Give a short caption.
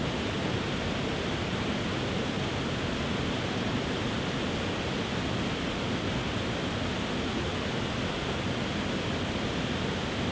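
A tiered waterfall pouring over rock ledges into a rocky pool: a steady, unbroken rush of falling water.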